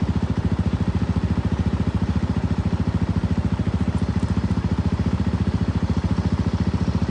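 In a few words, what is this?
engine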